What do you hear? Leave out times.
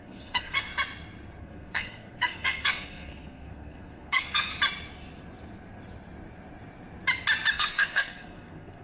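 Oriental pied hornbill calling.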